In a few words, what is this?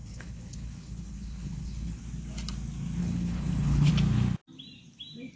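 bird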